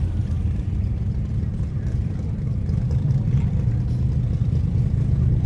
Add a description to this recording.
race the waves ... south prom bridlington ... dpa 4060s clipped to bag to mixpre3 ... cars and bikes moving from car park holding to beach ...